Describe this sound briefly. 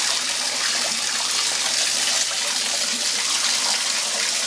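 Bathtub tap running steadily, water pouring into the tub and across its floor toward the drain.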